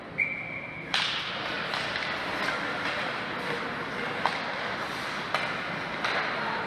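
Sounds of a team game in play: a short steady high whistle lasting under a second, then a sharp crack and a string of scattered knocks and thuds about a second apart, over steady background noise.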